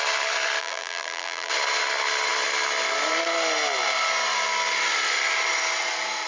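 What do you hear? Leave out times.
500-size radio-controlled Airwolf scale model helicopter in flight: a steady high whine of its motor and rotors with several steady tones.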